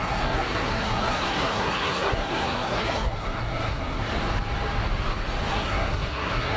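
Steady, loud rushing whine of jet turbine noise on the airport apron, with a faint higher tone that comes and goes about every two seconds.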